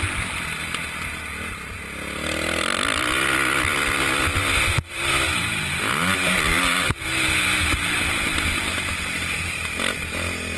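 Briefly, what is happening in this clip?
KTM 450 SX quad's single-cylinder four-stroke engine, ridden on a motocross track, its pitch climbing and falling again and again as the rider works the throttle and gears. A few brief sharp drops in the sound break it up along the way.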